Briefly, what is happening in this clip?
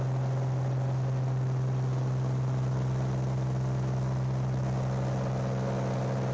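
Cirrus SR22's six-cylinder piston engine and propeller running steadily at climb power, heard inside the cabin. It is a loud, even hum with a strong low tone and its overtones.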